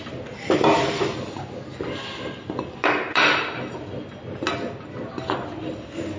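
A steel spoon knocking and scraping against a metal kadhai while stirring lumps of jaggery melting in water, in irregular clinks with louder knocks about a second in and about three seconds in.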